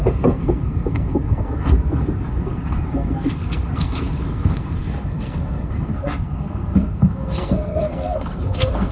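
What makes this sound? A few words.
chicken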